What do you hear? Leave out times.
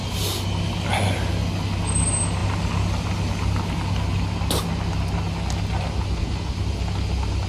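A vehicle engine's steady low hum, with a few faint clicks.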